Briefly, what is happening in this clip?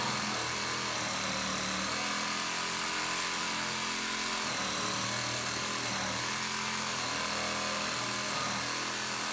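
DeWalt Atomic DCS369 20V brushless compact reciprocating saw cutting through a wooden 2x4 with its stock DeWalt blade, running steadily under load.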